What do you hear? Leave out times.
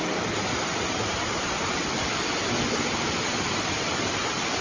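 Waterfall cascading down a rock face: a steady, even rush of falling and splashing water.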